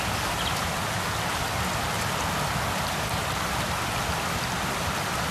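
Shallow stream running over stones, a steady rush of water.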